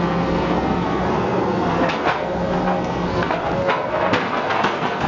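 Large Doosan DX380 crawler excavator working: steady engine and hydraulic running noise with a few sharp clanks and rattles from the machine as it moves.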